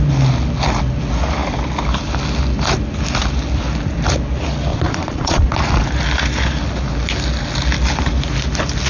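White snow slime, with artificial snow mixed in, being squeezed and stretched by hand, giving irregular sticky clicks and small pops, with a few louder pops a little past the middle.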